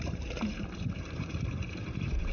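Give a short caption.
Water trickling and gurgling from a stone fountain spout, with a few soft irregular knocks.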